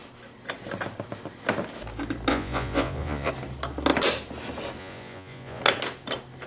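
Plastic push pegs being pressed and snapped into a motorcycle's radiator shroud by hand: a run of irregular sharp clicks and light plastic clatter, with louder snaps about four and six seconds in.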